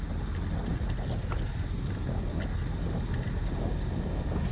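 Diesel engines of a Cat AP655F asphalt paver and a dump truck tipping asphalt into its hopper, running steadily as a dense low rumble with a few light knocks.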